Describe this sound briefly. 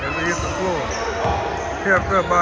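A basketball game in a gym: a ball bouncing on the hardwood court among scattered players' and spectators' voices, all echoing in the large hall.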